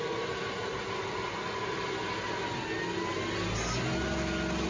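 Tormach 8L CNC lathe running with a steady motor hum, and a rising whine about three seconds in as the axis motors drive the carriage and tool post back in toward the workpiece.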